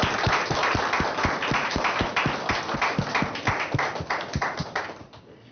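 Audience applauding a plaque presentation, a dense run of claps that dies away about five seconds in.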